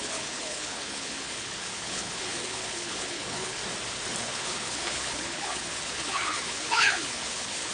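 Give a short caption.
Heavy rain pouring steadily on a street, a constant hiss of downpour on wet pavement and parked cars.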